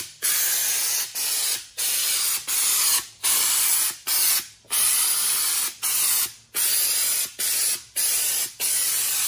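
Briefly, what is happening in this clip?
Compressed-air spray gun spraying water-based Lizard Skin sound-deadening coating onto a car's underbody.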